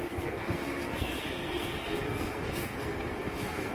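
Steady low rumble of background noise with a faint hum, with no distinct knocks or clicks.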